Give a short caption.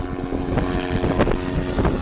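A Bell 206B JetRanger III, a single-turbine helicopter, flying low overhead, its engine and rotor sound growing louder as it comes closer. A steady whine early on gives way to fuller, louder rotor noise with repeated thuds.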